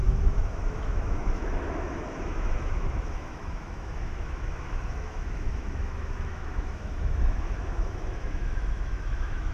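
Airbus A320neo's Pratt & Whitney PW1100G geared turbofan engines running at low thrust as the airliner taxis off the runway after landing. It is a steady jet hum with faint drifting tones, over a low, uneven rumble.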